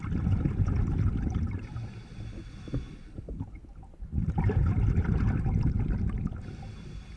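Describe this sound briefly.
Scuba diver breathing underwater.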